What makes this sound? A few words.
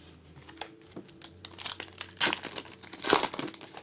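card pack wrapper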